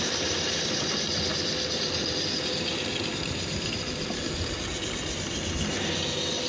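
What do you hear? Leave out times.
Radio-controlled scale Liebherr L574 wheel loader with a sweeper-brush attachment running steadily: a constant mechanical whirr with a steady whine over a hiss, as the brush works sand and grit across a concrete floor.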